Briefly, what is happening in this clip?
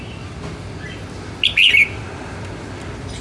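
Caged red-whiskered bulbul chirping and calling in short, scattered phrases.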